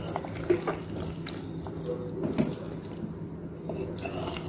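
Wooden spoon stirring thick chickpea and pumpkin curry in a pressure cooker: faint wet squelching with a few light clicks, over a low steady hum.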